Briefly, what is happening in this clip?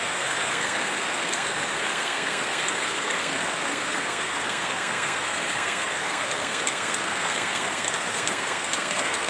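Steady rain falling, with occasional close drops ticking.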